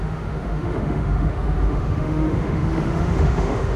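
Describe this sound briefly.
McLaren 570S twin-turbo V8 with sport exhaust, heard from inside the cabin, pulling under load over a steady low road rumble.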